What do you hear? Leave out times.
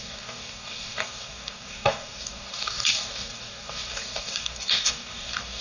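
A baby eating and handling cooked fettuccine noodles at a high-chair tray: scattered short clicks and taps from mouth and hands.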